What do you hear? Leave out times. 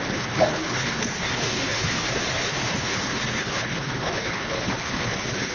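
Slices of beef sizzling on a wire-mesh yakiniku grill over glowing coals: a steady hiss, with faint talk in the background.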